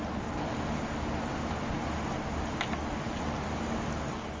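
Steady low rumble and hiss of outdoor background noise, with a faint short tick about three seconds in.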